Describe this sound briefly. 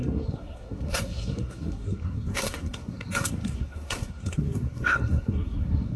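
Dry twigs and branches snapping and knocking as people climb through a bare tree: a dozen or so irregular sharp cracks over a continuous low rumble.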